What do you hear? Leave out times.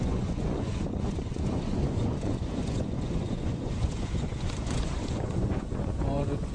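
Wind buffeting the microphone of a moving motorcycle, with the bike's engine running underneath; a loud, steady rush that starts abruptly as the ride gets going.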